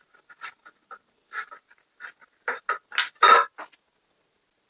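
Soft squishing and patting of stiff jowar-flour dough being kneaded by hand in a steel bowl: scattered faint sounds, with a short run of louder pats a little past halfway.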